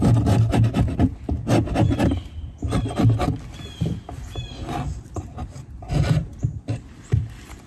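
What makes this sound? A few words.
hive tool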